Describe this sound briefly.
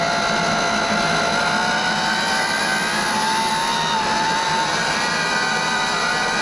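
Vacuum cleaner motor running loud and steady.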